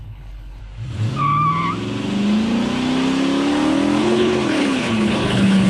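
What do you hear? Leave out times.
Car engine revving up from idle and falling back to idle.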